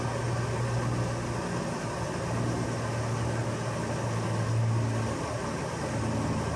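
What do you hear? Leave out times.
Steady rush of a small creek cascade, with a low rumble that swells and fades several times.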